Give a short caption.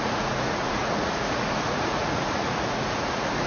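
Steady rushing of water pouring over a river weir, an even, unbroken roar with no change in level.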